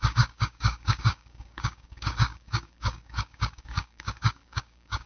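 Typing on a smartphone's on-screen keyboard: a quick, uneven run of short clicks, one per key press, about four a second, with a brief pause about one and a half seconds in.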